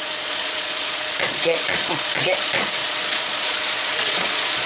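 Chicken, peppers and onion sizzling steadily in a frying pan, loud enough to talk over. A plastic spatula scrapes and knocks against the pan a few times in the first half as the food is stirred.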